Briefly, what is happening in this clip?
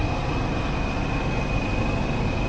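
Scania R410 tractor unit's inline-six diesel idling steadily, heard from inside the cab, with a constant high-pitched whine over the low engine hum.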